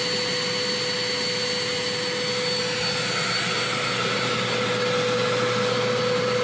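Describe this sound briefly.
Homemade blower made from a vacuum cleaner motor and fan, running loud and steady at full power with no diode to cut its voltage: a high whine over a rush of air.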